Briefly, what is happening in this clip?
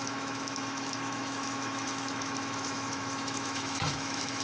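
Asparagus spears sizzling in oil in a nonstick frying pan, a steady crackle over a constant low hum. Two sharp knocks stand out.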